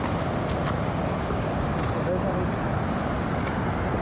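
Steady rush of a mountain waterfall, with a few light clicks and a brief faint voice about two seconds in.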